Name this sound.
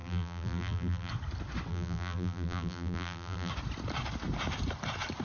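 horse hooves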